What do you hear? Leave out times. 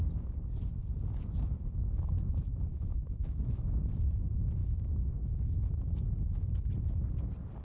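Wind rumbling on the microphone, with scattered crunches of feet and a dog's paws on snow.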